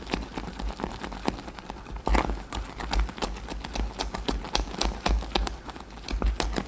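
Wooden spoon stirring a thick, foamed dalgona candy mixture fast in a stainless steel saucepan, knocking and scraping against the pan's sides in a quick, irregular clatter with dull thumps.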